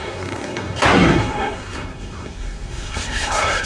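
A toilet-stall door slams shut once, about a second in, with a short echo off the tiled room.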